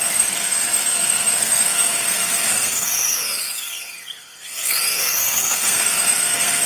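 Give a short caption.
JP (Jingpin Hobby) 90mm all-metal CNC electric ducted fan on a 12S battery, run at full throttle on a thrust stand with a high steady whine.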